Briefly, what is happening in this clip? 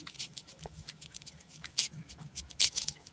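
Sphynx cat licking creamy paste treat from a squeeze tube: a rapid run of small wet clicks and smacks from its tongue and mouth.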